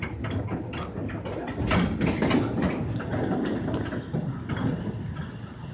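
Korail Line 1 resistance-controlled electric train running on the rails: a low rumble with a string of irregular clacks from the wheels and car body, heaviest about two seconds in.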